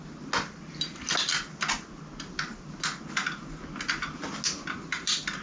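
Light, irregular clicks and taps of small bolts and metal fittings being handled while a mid-drive motor is fitted into a bicycle's bottom bracket, about three clicks a second.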